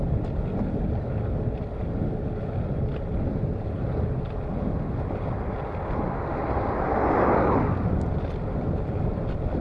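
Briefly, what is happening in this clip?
Wind rushing over the microphone of a handlebar camera on a moving bicycle, a steady rumbling noise.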